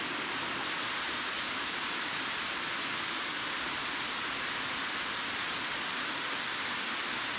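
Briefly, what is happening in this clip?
Water spilling down the face of a concrete dam spillway into the pool below: a steady, even rush of falling water.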